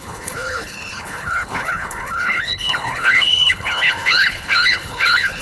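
Canada geese honking, a quick string of calls that grows denser and louder through the second half.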